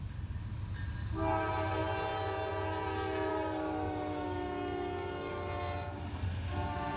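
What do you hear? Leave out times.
Two GE Dash 9-44CW diesel locomotives leading a freight train, their low rumble growing steadily louder as they approach.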